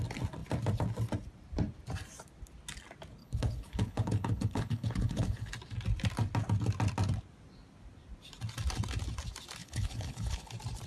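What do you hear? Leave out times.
A kitten rummaging among pens in a pen holder and on a plastic basket.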